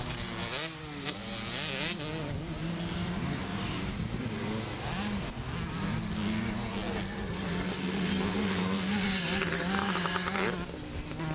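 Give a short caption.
Vintage motocross motorcycles racing, with several engines running together and their pitch rising and falling as the riders rev and ease off.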